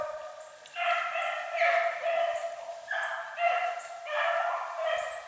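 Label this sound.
dog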